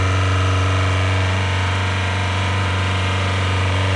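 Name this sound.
car engine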